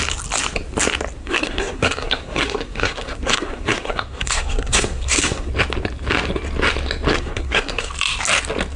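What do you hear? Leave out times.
Close-miked eating sounds: a person chewing a mouthful of food with the mouth closed, a continuous run of irregular wet clicks and crunches, over a low steady hum.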